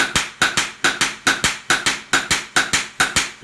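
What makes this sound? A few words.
hammer on anvil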